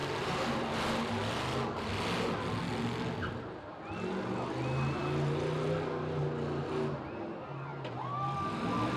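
Demolition derby cars' engines running loud and revving, rising and falling, as the cars move around the track. A high whistle-like tone comes in near the end.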